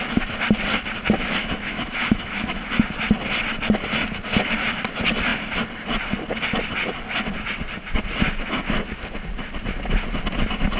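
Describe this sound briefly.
A GoPro strapped to a moving dog's collar, jostling with its motion: steady rattling and rubbing from the camera and collar.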